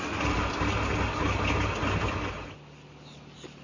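Tractor-mounted olive tree shaker running: a low engine rumble with a noisy rattle. It cuts off suddenly about two and a half seconds in, leaving only a faint steady hum.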